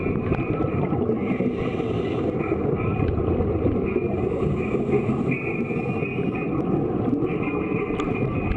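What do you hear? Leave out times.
Underwater sound in a scuba training pool picked up by a submerged camera: a steady, muffled rushing rumble with bubbling from the divers' regulators.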